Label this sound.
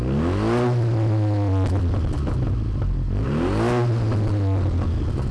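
car engine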